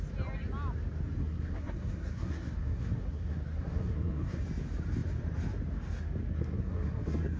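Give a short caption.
Passenger train rolling along the track, a loud, steady low rumble of the wheels and running gear heard from aboard.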